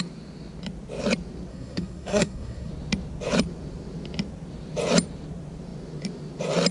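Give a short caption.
Wood being worked by hand with cutting tools.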